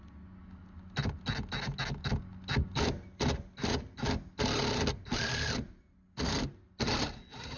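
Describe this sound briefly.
Hand ratchet wrench clicking in quick bursts while a T50 Torx bit backs out the bolt of a broken rear seat belt tower.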